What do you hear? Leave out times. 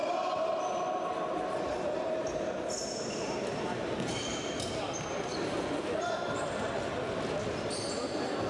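Futsal game in an echoing sports hall: the ball being kicked and bouncing on the court, sneakers squeaking briefly on the floor again and again, and players calling out.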